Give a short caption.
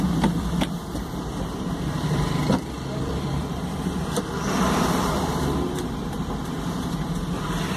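A car's engine and road noise heard from inside the cabin while driving in city traffic: a steady low hum.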